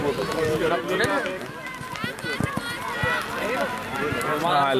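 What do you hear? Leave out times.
Several voices shouting and calling out across an outdoor football pitch during play, some of them high-pitched.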